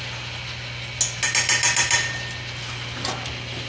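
A quick rattle of about seven or eight sharp clicks lasting about a second, over a steady low hum.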